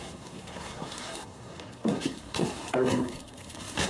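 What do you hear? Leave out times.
A series of separate thuds and knocks.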